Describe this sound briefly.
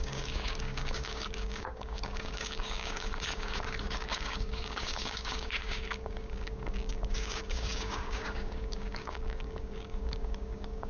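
Close-miked eating of a soft white bun: biting and chewing, with crinkling and tearing of a plastic bag around the bun in two louder stretches, over a steady hum.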